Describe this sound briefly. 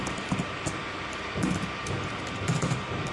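Typing on a computer keyboard: single keystrokes at uneven intervals over a faint steady hiss.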